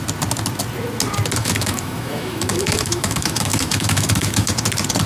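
Computer keyboard keys clicking as a sentence is typed, in quick irregular runs with a short pause a little after one and a half seconds in.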